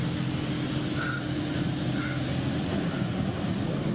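Automatic car wash running over the car, heard from inside the cabin: water spraying against the windows over a steady machinery hum.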